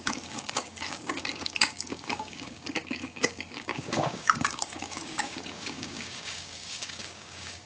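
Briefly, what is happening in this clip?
Close-miked wet eating sounds of spicy tteokbokki noodles and beef brisket: noodles slurped and chewed with sticky, squelching mouth noises and many small clicks.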